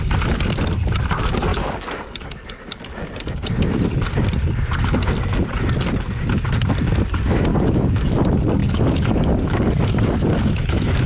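Enduro mountain bike clattering down a rocky trail: knobby tyres knocking over rock and the bike rattling in quick, irregular clicks over a steady low rumble. It quietens briefly about two seconds in, then picks up again.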